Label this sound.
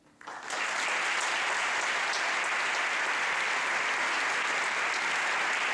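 applause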